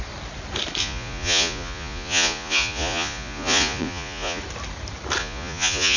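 Footsteps crunching on dry fallen leaves and twigs: a string of faint, irregular crunches.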